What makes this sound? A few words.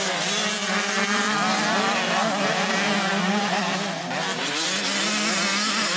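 motocross bike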